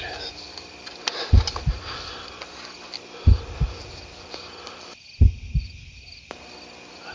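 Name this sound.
thumps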